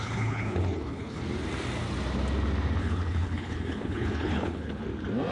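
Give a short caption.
BMW M5 F90's twin-turbo 4.4-litre V8 on a loud straight-pipe exhaust, revving and pulling away, its note rising and falling.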